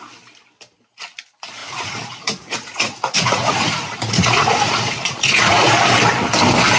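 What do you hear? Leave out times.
Icy water sloshing and chunks of ice knocking and clinking as a wooden paddle stirs and breaks up the ice in a chest-freezer ice bath.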